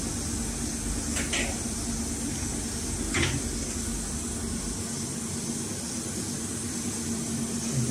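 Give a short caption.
Steady electrical machine hum with a constant low tone and a high hiss, broken by a few brief rustles of clear TPU film as it is handled on the welder table.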